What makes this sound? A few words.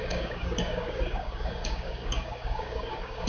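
computer mouse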